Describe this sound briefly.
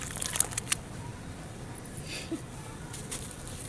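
A soaked clay lump crumbled by hand in a basin of water.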